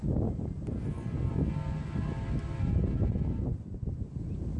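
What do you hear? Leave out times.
Horn of an Amtrak GE P42DC diesel locomotive sounding a series of long blasts as the train approaches, with a brief faint one between them.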